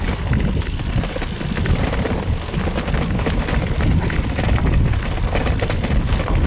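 Gravel bike rolling over a rough dirt-and-stone track: tyres crunching on loose stones and the bike rattling in many small clicks, over a steady low rumble of wind on the microphone.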